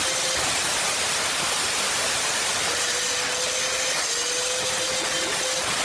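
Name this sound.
angle grinder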